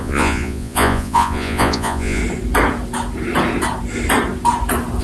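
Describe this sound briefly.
Table tennis rally.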